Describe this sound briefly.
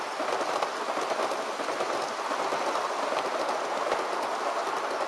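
Model trains running past on a multi-track layout.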